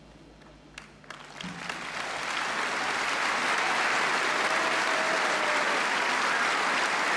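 A last held note from the band fades out, then a concert audience breaks into applause. The clapping builds about one and a half seconds in and stays steady.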